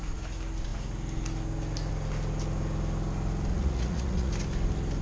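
Steady low mechanical hum, like a motor running, with light scattered clicks of footsteps in flip-flops on tile and paving.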